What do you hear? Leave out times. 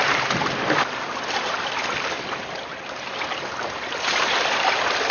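Sea water rushing and slapping along the hull of an inflatable kayak under way in choppy water, with gusts of wind on the microphone in louder surges.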